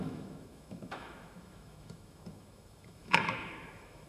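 Adjustable wrenches clinking on a bolt and nut in the metal lid of a paint pressure pot as the nut is tightened: a few light knocks, then one loud ringing clank near the end.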